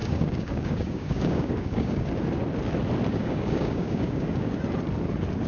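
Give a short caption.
Wind buffeting the microphone over the steady rush of Niagara's American Falls pouring onto the rocks.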